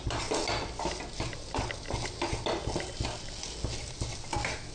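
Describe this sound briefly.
A spatula stirring and scraping ground sweet corn and kernels as they fry in ghee in a nonstick pan, with irregular knocks against the pan.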